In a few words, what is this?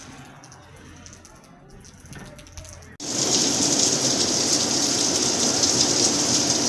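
rain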